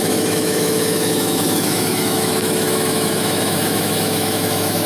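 Large diesel engine of heavy mining equipment running steadily, a constant drone with no change in speed.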